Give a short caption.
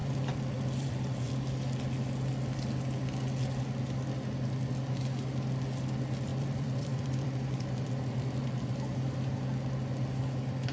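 Marinated pork slices sizzling on a hot cast-iron grill pan, with scattered light clicks of a fork against the pan as the pieces are lifted off. A steady low hum runs underneath.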